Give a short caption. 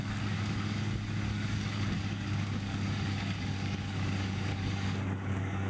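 Tractor diesel engine running steadily while it pulls a New Holland 544 round baler that is baling hay, the baler's machinery running along with it. A low, even hum throughout.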